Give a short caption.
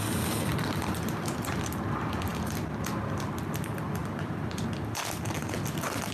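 Foil Pokémon booster pack wrapper crinkling as it is handled and torn open.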